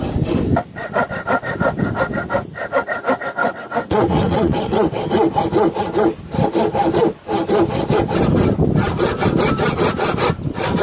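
Hand saws cutting through a wooden post in quick back-and-forth strokes, about three a second at the fastest. A thin-bladed coping saw is heard first, then a toothed hand saw. The rasping texture changes abruptly a few times.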